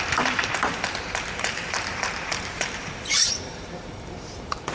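A run of light, sharp clicks and taps in a table tennis hall, two or three a second, fading away. A short hiss comes about three and a half seconds in, and two more clicks near the end.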